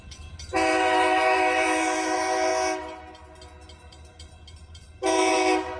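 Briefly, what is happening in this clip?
Wisconsin & Southern locomotive air horn sounding for a grade crossing.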